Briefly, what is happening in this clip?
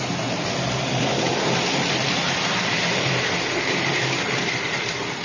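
Model railway train, a BR 64 tank locomotive model hauling coaches, running along the track.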